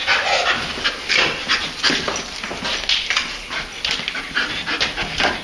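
Explosive-detection dog panting as it searches, in quick, irregular breaths.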